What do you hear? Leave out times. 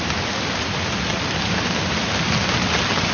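Heavy rain falling steadily, an even hiss with a few sharp taps scattered through it.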